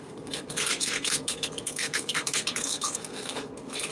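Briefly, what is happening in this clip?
Irregular rustling, crinkling and small clicks of paper and plastic craft supplies being handled and sorted through by hand.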